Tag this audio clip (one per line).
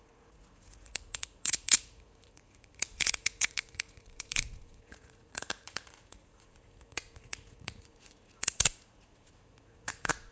breaking
tree
branch